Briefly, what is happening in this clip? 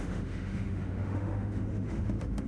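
A car driving along a road: steady engine and tyre rumble.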